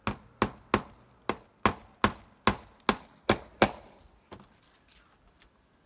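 A hammer driving nails through new roofing felt into a wooden shed roof: about eleven sharp blows, roughly three a second. The blows stop about three and a half seconds in, followed by one lighter tap.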